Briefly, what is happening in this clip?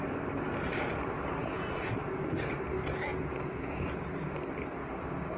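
Chewing fried dried anchovies (dilis) eaten by hand, with scattered small crunchy clicks and crackles.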